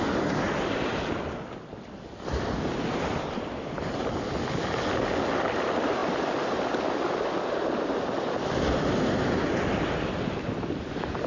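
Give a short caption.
Sea surf breaking and washing up over a pebble and cobble shore in a steady wash of noise, with wind on the microphone.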